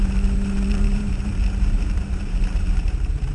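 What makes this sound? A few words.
car engine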